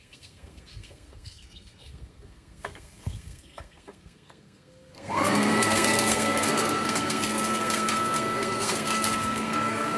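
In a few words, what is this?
leaf blower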